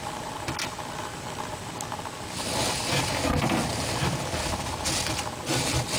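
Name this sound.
hay bedding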